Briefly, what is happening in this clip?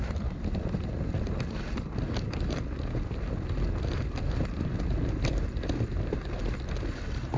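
O gauge model train rolling along its track, heard from a camera riding on it: a steady low rumble.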